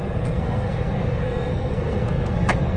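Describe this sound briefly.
Steady low rumble of a coach's engine and road noise heard from inside the passenger cabin, with a few sharp clicks.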